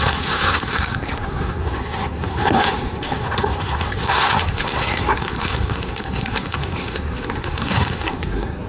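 Clear plastic parts bags crinkling as new camshaft sprockets are handled and pulled from their packaging, with one sharp knock a little under two and a half seconds in.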